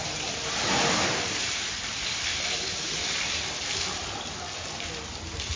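Water from a running garden hose gushing over an elephant's trunk and splashing onto a wet concrete floor, a steady rush with a louder surge about a second in.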